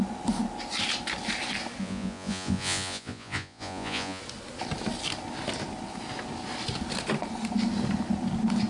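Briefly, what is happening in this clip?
Soft rustling and scattered small clicks of handling against bedding, over a faint steady hum.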